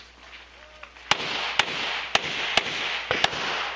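A string of handgun shots, about seven sharp reports. They begin about a second in and come roughly half a second apart, with two in quick succession near the end.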